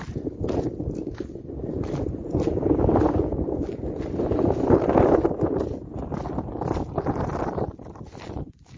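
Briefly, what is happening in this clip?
Footsteps crunching on a sandy, gravelly mountain trail at a walking pace, over wind rumbling on the microphone in swells.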